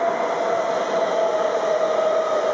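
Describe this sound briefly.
Electric passenger train running along the platform: a steady rushing noise with a tone that slowly falls in pitch, growing louder.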